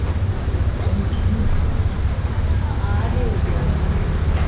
Wufeng Rd., Jiaoxi Township, Yilan County - In the pavilion
In the pavilion, Tourists and children